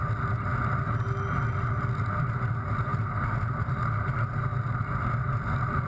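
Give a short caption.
Steady rush of wind buffeting the microphone of a camera moving fast along a wet road.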